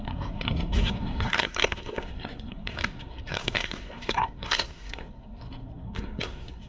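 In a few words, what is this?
shrink wrap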